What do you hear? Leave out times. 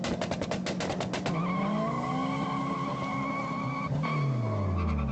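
A Honda Civic hatchback and a Nissan 350Z's V6 revving against each other at a drag-race start line, their engine notes climbing and dropping over and over.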